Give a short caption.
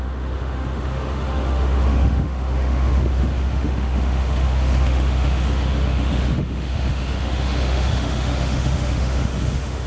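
Douglas DC-3's twin radial engines droning steadily as the airliner approaches from a distance.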